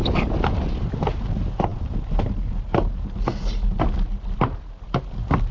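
Bicycle rolling along a gravel path: a steady low rumble of tyres and wind on the microphone, with irregular sharp clicks and knocks from the bike and stones, about two or three a second.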